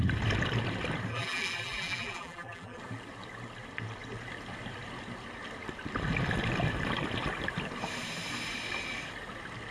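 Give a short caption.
Scuba diver breathing through a regulator underwater.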